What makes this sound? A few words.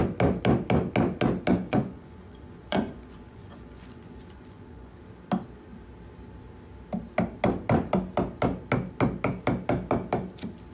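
mallet and gouge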